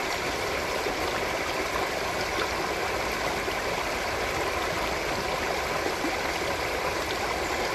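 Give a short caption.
Small, narrow forest river flowing, a steady, even rush of running water.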